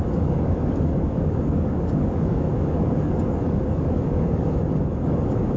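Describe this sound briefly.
Steady cabin noise of an Airbus A320-232 in the climb: its IAE V2500 turbofan engines and the rush of air past the fuselage, heard from a window seat over the wing as an even roar with a low hum underneath.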